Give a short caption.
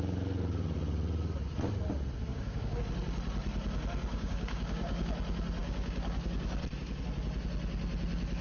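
Motorcycle engine pulling up through the gears.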